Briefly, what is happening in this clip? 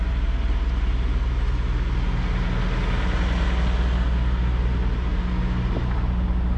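Semi-truck diesel engine running at low revs, a steady low drone, as the tractor-trailer is manoeuvred slowly at backing speed.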